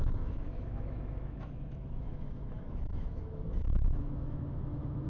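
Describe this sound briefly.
Mercedes-Benz Citaro G C2 articulated city bus idling while standing still: a loud, steady low engine rumble, with steady humming tones that come and go over it.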